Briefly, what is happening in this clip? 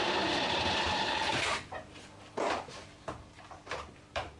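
Metal lathe spinning down after being switched off.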